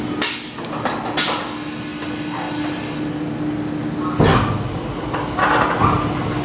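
Rebuilt Cozzini paddle mixer running in unload mode with a steady hum. Sharp metallic clunks and brief hisses come from the pneumatic discharge-door mechanism, the loudest with a heavy thud about four and a half seconds in.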